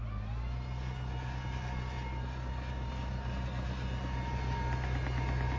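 Komatsu D31P bulldozer's diesel engine running steadily under work, a deep drone with a steady high whine over it. The sound drops briefly at the start and builds back within about a second.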